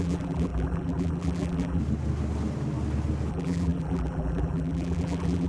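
A fishing boat's engine running steadily under way, with the wake rushing behind it and wind buffeting the microphone.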